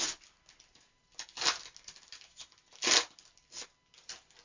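Panini Chronicles football trading cards and pack wrapper handled by gloved hands: about five short, quiet papery rustles and tearing sounds.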